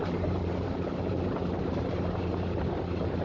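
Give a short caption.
Diesel-hauled passenger train running steadily, heard from an open carriage window: a low, steady engine hum under a continuous rumble of wheels on rail.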